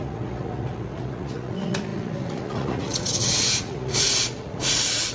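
Commercial espresso machine's steam wand purged in three short blasts of hissing steam, each under a second, about three seconds in: clearing the wand before steaming milk. A steady low hum from the machine underneath.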